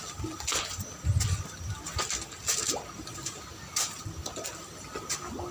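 Footsteps on a concrete pier walkway: irregular light clicks and soft knocks, the sharpest about half a second in, over a faint steady hum.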